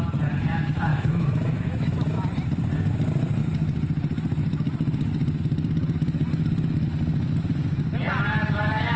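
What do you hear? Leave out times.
Several dirt bike engines idling and revving together at a start line, with people talking over them.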